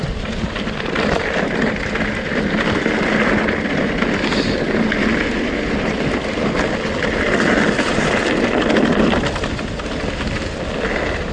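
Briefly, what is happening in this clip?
Mountain bike descending a rough bridleway, with steady wind buffeting on the action camera's microphone and the rumble of the tyres over stones and mud.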